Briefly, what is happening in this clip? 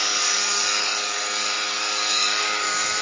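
Electric RC F6F Hellcat's 1000Kv brushless motor and 9-inch three-blade propeller whining steadily as the model flies overhead, the pitch easing down slightly.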